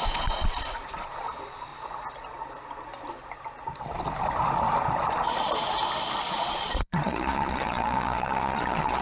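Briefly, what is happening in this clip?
Scuba diver breathing underwater through a regulator.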